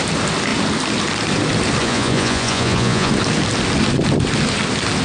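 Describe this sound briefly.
Steady rain falling close by, with many individual drops ticking.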